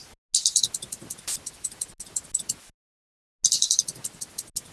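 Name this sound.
computer mouse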